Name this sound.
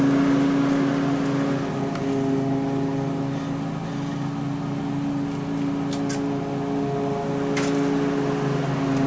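motor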